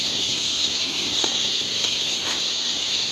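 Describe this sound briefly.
Steady chorus of insects droning at a high pitch, unbroken throughout, with a few faint ticks scattered through it.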